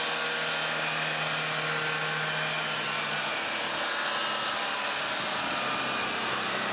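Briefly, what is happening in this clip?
Toyota pickup's engine running steadily as the 4x4 crawls down a rock ledge.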